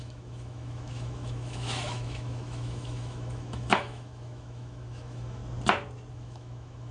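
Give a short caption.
Chef's knife chopping through produce onto a plastic cutting board.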